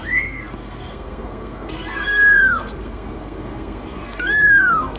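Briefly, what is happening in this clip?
Young kitten mewing.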